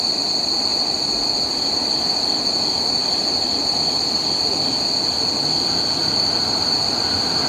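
Insects chirping in a steady, evenly pulsing high trill, over a low, steady rumble from an approaching electric train.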